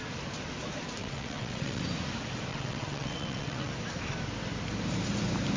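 Steady low outdoor rumble of background noise, getting louder toward the end.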